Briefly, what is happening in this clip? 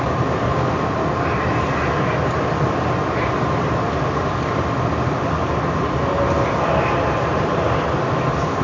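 Steady rushing ambience of an indoor pool hall, with a faint steady tone and distant voices in the background.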